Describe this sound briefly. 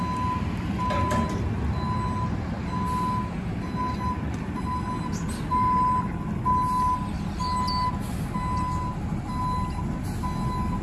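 Front-end loader garbage truck reversing: its backup alarm beeps at one steady pitch in an even, repeating rhythm over the low, steady running of the diesel engine.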